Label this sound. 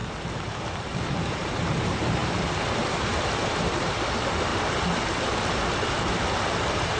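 floodwater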